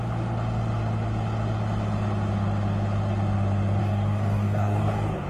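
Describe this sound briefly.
Heavy diesel engine of earthmoving machinery running under changing load, its note stepping up and down several times as the machine works.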